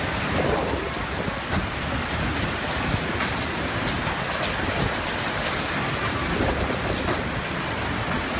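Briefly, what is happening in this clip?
Heavy rain pouring down in a severe storm, a dense steady noise of water.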